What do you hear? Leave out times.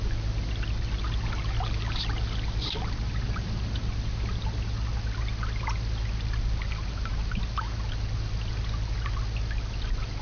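Water trickling and dripping with small splashes around a canoe being paddled on calm water, over a low steady rumble.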